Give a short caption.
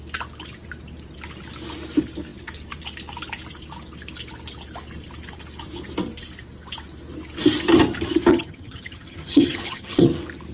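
Gloved hands scrubbing a soapy carbon-steel wok in a stainless steel sink, cleaning off rust.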